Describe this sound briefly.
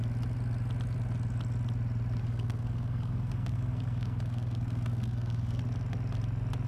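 John Deere tractor engine running steadily at a constant speed, with light rattling from the machine.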